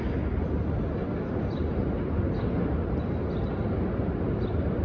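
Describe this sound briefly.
New York City subway train approaching along the open-cut tracks: a steady rumble that slowly grows louder as it nears, with faint high ticks now and then.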